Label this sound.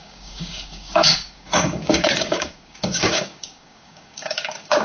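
ladle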